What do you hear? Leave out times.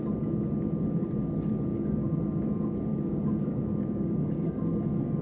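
Steady cabin drone of an Airbus A320 on the ground with its jet engines running: a low hum with a thin steady whine above it.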